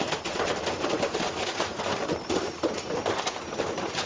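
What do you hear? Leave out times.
Front-loading washing machine on spin, thrown badly off balance by a heavy load, tearing itself apart: the still-driven drum bangs and clatters against its frame, the pallet and the ground in a dense run of knocks.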